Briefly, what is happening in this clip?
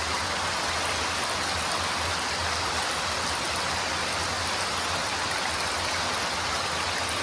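Shallow creek flowing and rippling over flat rock ledges: a steady, even rush of water.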